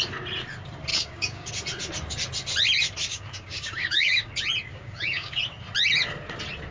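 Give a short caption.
Cockatiels calling: many short, high chirps and squawks, irregularly spaced, some in quick runs of several.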